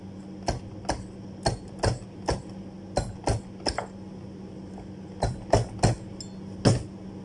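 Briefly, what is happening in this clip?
Steel rule blade clinking against a hand rule-bending tool.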